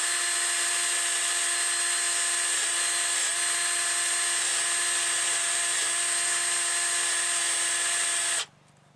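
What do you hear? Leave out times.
Cordless drill spinning a wire brush to clean the gunk off the threads of a brake caliper bracket bolt: two long, loud, steady runs with a short stop between, the pitch sagging as the first run winds down. Before it, a rush of noise swells and fades.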